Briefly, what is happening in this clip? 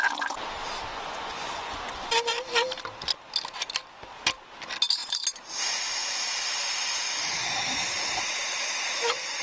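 A stream flowing steadily, with a few short bird chirps.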